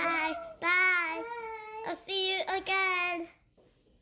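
A child singing in long held, high notes, stopping about three and a half seconds in.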